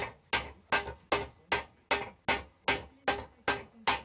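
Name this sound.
hammer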